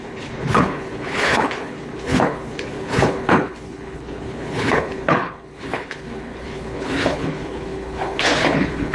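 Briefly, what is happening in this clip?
Chef's knife chopping bell peppers on a cutting board.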